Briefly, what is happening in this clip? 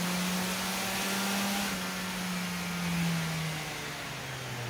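Turbocharged Volvo engine on a chassis dyno.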